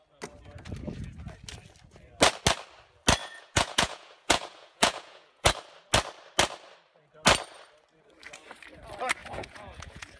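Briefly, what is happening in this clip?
Gunshots from a 3-gun competitor's firearms during a timed stage: quick strings of two to five shots separated by short pauses.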